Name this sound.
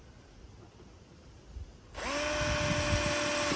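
drill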